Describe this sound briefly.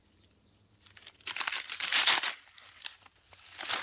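Paper crinkling and crumpling in the hands, in rustling bouts.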